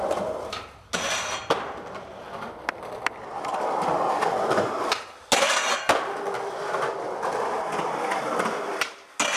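Skateboard wheels rolling on concrete, broken by sharp clacks of the board popping and landing. A board also slides along a metal handrail, over several cut-together attempts.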